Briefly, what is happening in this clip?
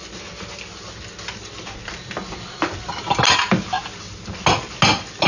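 Knife and naan being handled in a metal frying pan.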